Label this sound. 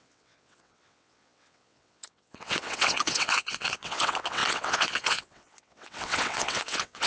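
hand tools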